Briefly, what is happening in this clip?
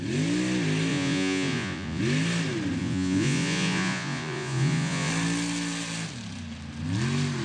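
Mega truck engine revving hard, its pitch climbing and falling again and again as the throttle is worked around a dirt course, over a steady rushing noise.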